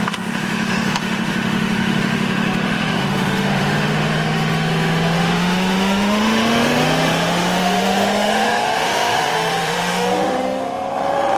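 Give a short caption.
2015 Yamaha R1's crossplane inline-four engine heard from on the bike while riding.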